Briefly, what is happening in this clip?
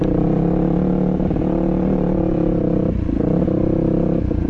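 Dual-sport motorcycle engine running steadily under changing throttle, its pitch rising and falling repeatedly as the rider works it over rough trail.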